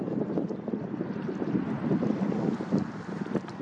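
Wind buffeting the microphone: a steady, uneven low rumble with no clear call or engine note in it.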